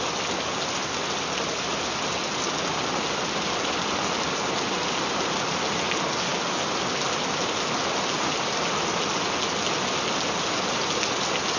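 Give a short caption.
Steady rain falling, an even hiss of many drops at a constant level, with no breaks or single loud events.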